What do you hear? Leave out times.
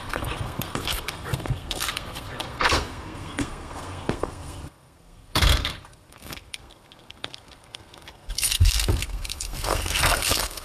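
Keys jangling and clicking in scattered bursts.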